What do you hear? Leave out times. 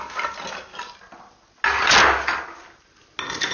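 Hammer striking a cold chisel to chip old ceramic tiles off the floor.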